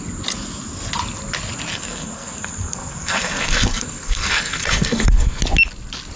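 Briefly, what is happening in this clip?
A hooked piraputanga splashing at the surface beside a fishing kayak, mixed with knocks of rod and hand against the hull.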